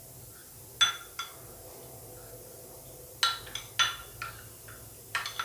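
Spoon stirring flour batter in a ribbed glass bowl, clinking faintly against the glass several times at uneven intervals.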